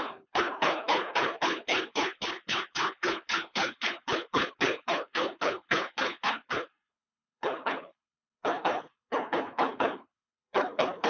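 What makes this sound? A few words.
hammer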